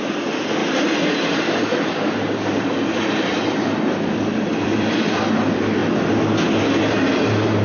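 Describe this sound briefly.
Union Pacific double-stack intermodal freight train rolling past close by: steady steel-wheel-on-rail noise with repeated clicks and clanks from the well cars.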